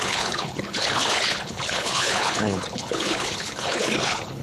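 A wet gill net being hauled in over the side of a small boat, with water splashing and streaming off it in uneven surges and a few light knocks.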